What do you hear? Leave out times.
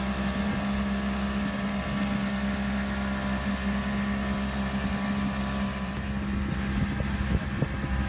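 Motor of a small open fishing boat running under way over choppy sea.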